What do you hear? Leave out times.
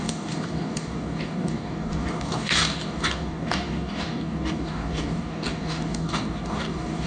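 A person chewing and crunching food close to the microphone, eating rice noodles in spicy fish curry with raw greens and crispy pork rinds, with scattered sharp crunches over a steady low hum.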